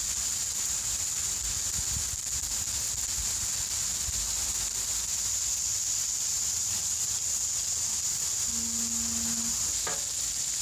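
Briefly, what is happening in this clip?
Bacon strips sizzling on a hot flat-top griddle, a steady frying hiss.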